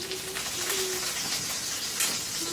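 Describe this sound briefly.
Sausages sizzling and crackling as they fry in a skillet, with a few sharper clicks.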